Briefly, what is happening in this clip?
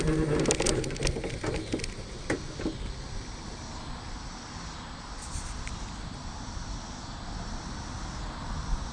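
24 V 450 W electric go-kart motor whining under drive, its pitch shifting up and down with speed, with frequent clicks and knocks from the kart running over rough ground.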